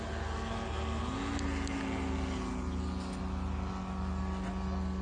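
Model aircraft engine running steadily, its pitch rising slightly about a second in.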